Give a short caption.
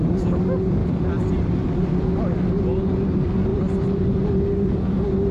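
Dirt-track race car engine.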